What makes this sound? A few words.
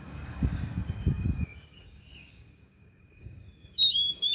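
magpie-robin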